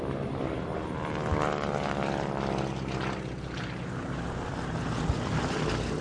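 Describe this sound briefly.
Radial piston engines of T-6 Texan and BT-13 Valiant warbirds making several low passes, the propeller drone swelling and falling away as each aircraft goes by. A few short sharp cracks sound over the engine noise.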